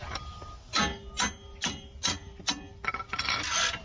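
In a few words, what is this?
ratchet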